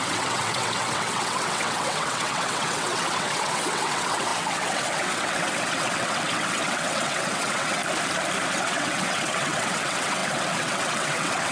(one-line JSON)
{"title": "Cedar Creek Park, Parkway Boulevard, Allentown, PA, USA - Serene Stream", "date": "2014-12-08 07:35:00", "description": "This sound of water flowing through a stream on the edge of Cedar Creek park is one of the most calming sounds in the vicinity of Muhlenberg College", "latitude": "40.59", "longitude": "-75.51", "altitude": "89", "timezone": "America/New_York"}